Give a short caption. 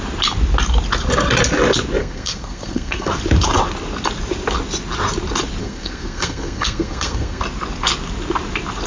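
Close-miked eating sounds: a person biting and chewing soft seafood.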